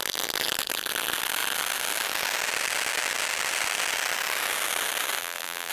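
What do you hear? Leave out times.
Chandrakala ground fountain firework (anar-type) burning.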